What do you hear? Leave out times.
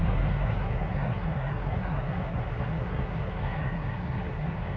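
EMD SW1200 switcher's twelve-cylinder diesel running at a low, steady drone that fades gradually as the locomotive moves away.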